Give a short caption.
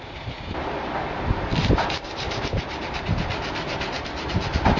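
A power tool runs steadily as the steel edges of a knife's handle are smoothed off.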